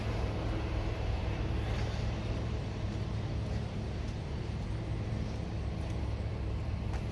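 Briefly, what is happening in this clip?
Diesel engine of a Freightliner Cascadia semi truck idling steadily.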